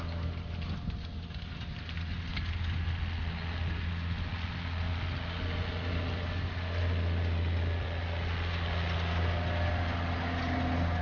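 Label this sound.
tractor engine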